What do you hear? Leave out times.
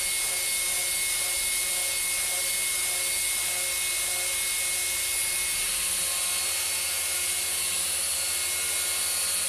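CNC milling machine spindle running a solid carbide end mill at about 7,000 rpm, roughing 42CrMo4 alloy steel: a steady whine with a strong high hiss throughout.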